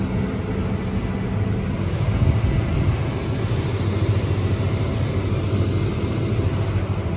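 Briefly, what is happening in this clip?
Steady diesel drone of a John Deere 9770 STS combine harvesting corn, heard through the glass of a cab running alongside it.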